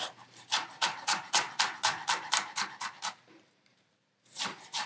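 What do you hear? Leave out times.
Chef's knife finely chopping an onion on a wooden cutting board.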